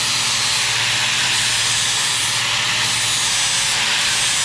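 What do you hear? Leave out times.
Angle grinder mounted in a blade-sharpening jig, its abrasive wheel grinding the cutting edge of a steel lawn mower blade.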